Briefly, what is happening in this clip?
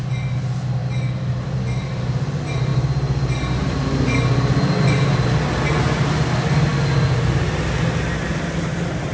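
Metra diesel commuter train passing close by.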